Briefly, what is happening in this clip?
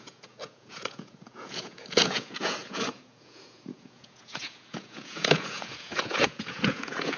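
A cardboard shipping box being opened: packing tape slit and torn, flaps pulled open, and paper packing crinkled and crumpled. It comes as irregular rustling bursts with sharp clicks and scrapes.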